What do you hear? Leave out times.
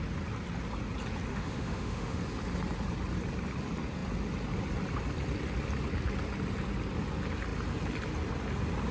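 Floodwater draining into a kerbside storm drain, swirling down in whirlpools, mixed with cars passing on the wet road.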